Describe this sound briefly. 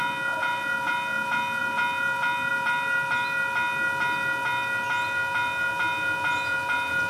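Railway level crossing warning bells ringing in a fast, even pulse.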